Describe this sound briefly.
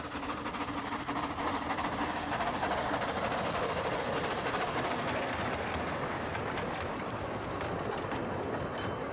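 Small narrow-gauge steam train running close by.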